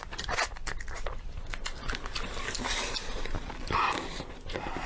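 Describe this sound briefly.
Close-miked eating sounds.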